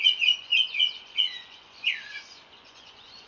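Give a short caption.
Dawn chorus of several songbirds, with overlapping chirps and trills, a quick run of repeated notes, and short sweeping whistles.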